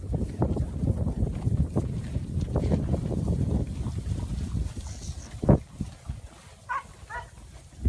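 Hooves of a running herd of yearling cattle on grass pasture, a dense low rumble of hoofbeats mixed with wind on the microphone. It thins out after about five seconds, with one louder thump just before six seconds in and a few short high chirps near the end.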